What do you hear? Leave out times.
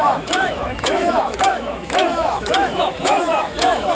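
Crowd of mikoshi bearers chanting in rhythm as they shoulder and jostle the portable shrine.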